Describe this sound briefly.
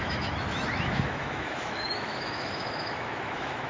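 Steady outdoor background hiss with small birds chirping over it.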